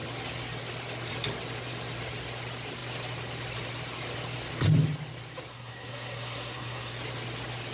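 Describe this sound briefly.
A large yellowtail being handled and turned over on a wet cutting board: a few wet knocks and slaps over a steady low hum.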